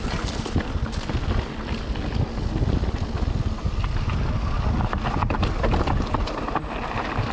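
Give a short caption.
Riding noise from a mountain bike on a rough trail: wind buffeting the microphone, with a steady run of knocks and rattles from the bike.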